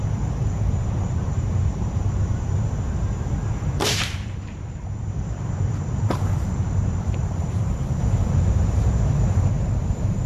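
A single shot from an Umarex Surge break-barrel air rifle about four seconds in, one loud sharp crack, then a much fainter click a couple of seconds later. Crickets trill steadily throughout.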